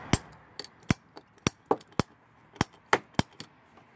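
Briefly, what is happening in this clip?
Hand-held pipe cutter snipping through plastic lower front bumper trim.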